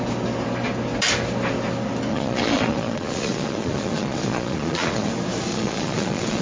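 Top-loading washing machine's lid and body being handled: a sharp clunk a little over half a second in and a lighter knock about four and a half seconds in, over a steady low hum.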